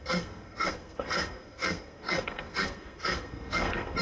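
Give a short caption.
Small narrow-gauge Hunslet saddle-tank steam locomotive working slowly.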